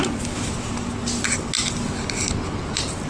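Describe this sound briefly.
Small plastic Lego-compatible building bricks being handled and pressed together: irregular light clicks and snaps, with a few short scraping rattles.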